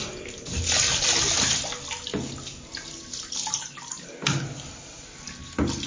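Water sloshing and splashing in a tiler's wash bucket as a grout sponge float is rinsed and wrung through its rollers, with several knocks as the float and bucket parts bump together.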